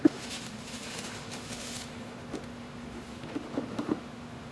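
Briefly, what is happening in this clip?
Light plastic clicks and knocks as the water tank of a Levoit humidifier is lifted and seated back on its base, with soft rustling of plastic wrapping in between.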